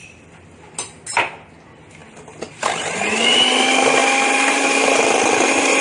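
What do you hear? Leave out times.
A few light clicks.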